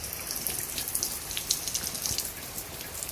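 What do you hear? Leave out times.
Heavy rain falling steadily, splashing on wet concrete paving stones and leaves, a constant hiss dotted with many sharp individual drop impacts.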